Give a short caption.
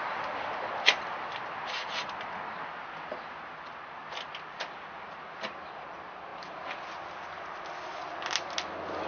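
Scattered sharp knocks and clacks.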